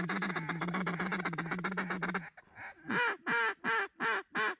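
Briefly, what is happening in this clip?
Duck call blown in the blind.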